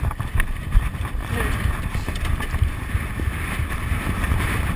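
Wind rumbling and buffeting on a rider's helmet-camera microphone as the horse canters across open grass.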